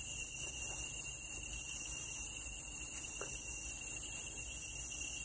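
Field insects chirring with a steady high-pitched tone, over a low wind rumble on the microphone.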